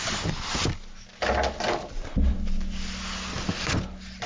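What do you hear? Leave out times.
Paper wrapping rustling and crinkling as a book is unwrapped by hand, with several knocks as the book and its box are handled on a desk.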